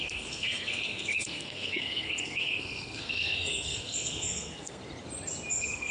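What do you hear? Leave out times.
Several songbirds chirping and singing in quick repeated phrases, with a few faint clicks of a knife cutting into the wood of a small fork being whittled.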